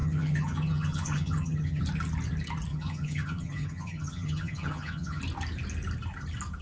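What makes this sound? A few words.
dripping water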